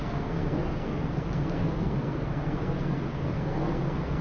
Zhunan Township, Miaoli County - In the woods
In the woods, wind, Wind Turbines, Zoom H2n MS+XY
30 August 2017, ~12:00